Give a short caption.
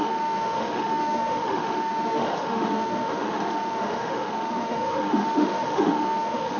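Subway train running along elevated track, heard from inside the car at the front window.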